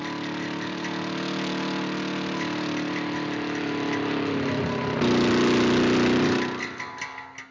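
Motorcycle engine running steadily, its pitch creeping slowly up; it turns suddenly louder about five seconds in, then fades away near the end as the bike rides off.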